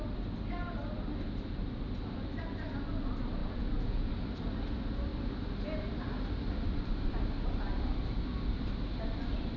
塘岐村, Beigan Township - In the street
In the street, Small village